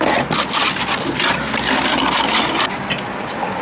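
Cardboard being pushed, scraped and rustled as it is wedged around the base of a cast iron soil pipe, in a run of irregular scrapes that eases off near the end.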